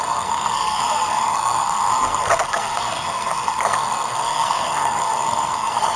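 Steady noisy fireground background from a helmet-mounted camera, with a few sharp knocks about two and a half and three and a half seconds in. The sound cuts off suddenly near the end.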